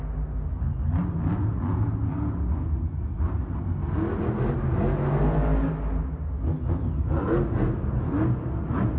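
Monster truck engines, supercharged V8s, running and revving hard, the pitch rising and falling with each rev. A string of short sharp sounds cuts through in the second half.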